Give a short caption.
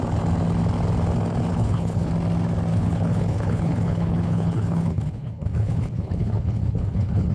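Car engines running at low speed as show vehicles drive past one after another.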